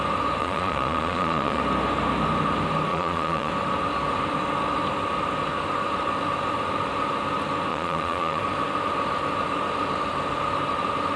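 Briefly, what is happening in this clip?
Steady mechanical hum with a constant high whine over it, unchanging throughout.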